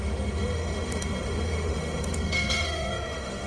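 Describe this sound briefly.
Wheel lathe running with an aluminium alloy wheel spinning on it: a steady machine hum.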